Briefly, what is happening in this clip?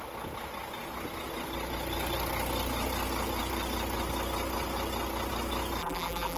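MAN 26.510 truck's six-cylinder diesel idling steadily.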